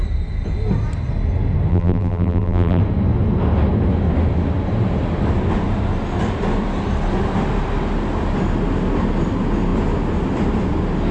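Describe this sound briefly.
Volgograd Metrotram light-rail car running at speed, heard from aboard: a steady rumble of wheels on rail.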